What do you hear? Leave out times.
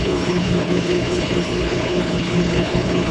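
Elegoo Neptune 2S 3D printer running a print: its stepper motors and cooling fans make a steady mechanical hum with several held tones, one of them pulsing evenly.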